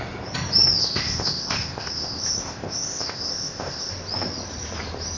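A small bird calling a run of short, high, arched chirps, about three a second, that keeps going without a break. Faint ticks of footsteps sound underneath.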